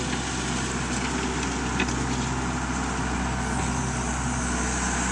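Case 1840 skid steer's diesel engine running at a steady pitch as the loader works, scooping up a bucket of dirt.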